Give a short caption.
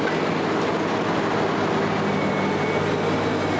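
Caterpillar D8 bulldozer's diesel engine running under load while pushing a large mass of snow with its blade.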